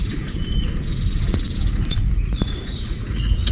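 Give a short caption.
A few sharp clicks and taps from a spinning reel and rod being handled, over a low rumble of wind. Short chirring calls and a steady high whine of insects sound in the background.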